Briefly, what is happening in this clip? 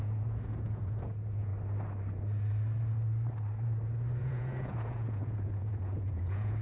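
Honda-powered off-road buggy engine running steadily under way on a dirt trail, its low note shifting up and down a little, with wind buffeting the microphone.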